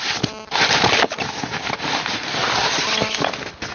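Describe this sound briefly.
Footsteps and rustling as camping gear is handled and laid out: irregular crunches, scrapes and knocks.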